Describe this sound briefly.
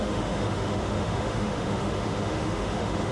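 Steady fan hum and hiss of the workshop's background.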